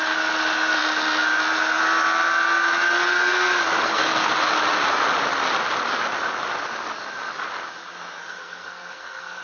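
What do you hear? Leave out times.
Yamaha R6's inline-four engine on a track lap, heard from on the bike.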